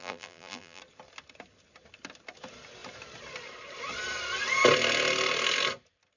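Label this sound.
drill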